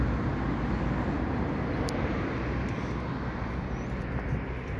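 Steady hum of road traffic, easing off slightly toward the end.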